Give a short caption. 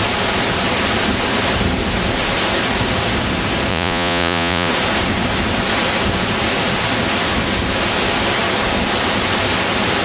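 Waterfall pouring into its plunge pool: a loud, steady rush of falling and churning whitewater.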